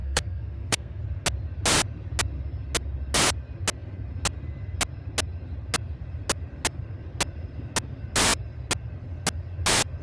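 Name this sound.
crossing bell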